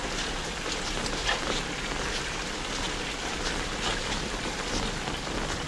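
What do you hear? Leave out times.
Heavy rain falling steadily, a dense patter of drops hitting hard surfaces.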